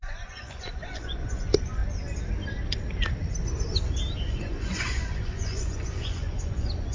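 Outdoor ambience of birds chirping and calling in short, scattered notes over a steady low rumble of background noise, with a few sharp clicks.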